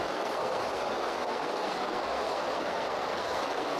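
Shallow river running over stones: a faint, steady rush of water.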